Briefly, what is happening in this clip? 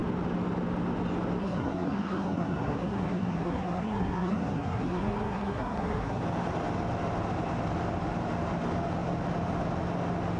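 1970 Ford F-250 Highboy pickup driving at road speed, its engine running steadily under road and wind noise heard from inside the cab.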